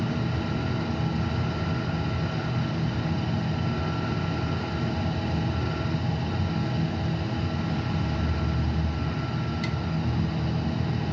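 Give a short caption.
Interior of a Gillig Advantage diesel bus in motion: the steady low drone of its Cummins ISL9 diesel engine mixed with road and tyre noise. A thin, steady high whine runs over it.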